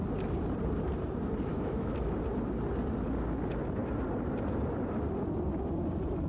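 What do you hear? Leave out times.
Motorcycle running at road speed.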